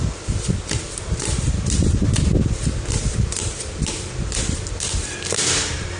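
A tarot deck being shuffled overhand by hand: an irregular run of crisp card clicks and slaps, about two or three a second. Near the end there is one louder slap as a card drops out onto the wooden tabletop.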